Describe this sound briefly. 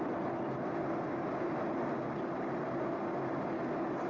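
Steady cabin noise of a Boeing 737-800 in flight, heard inside the cabin: an even rush of airflow and jet engine noise with a steady hum underneath, unchanging throughout.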